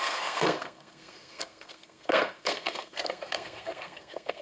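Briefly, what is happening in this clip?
Handling noise from a handheld camera being moved about: irregular bursts of rustling and crinkling with sharp knocks, separated by short quiet gaps.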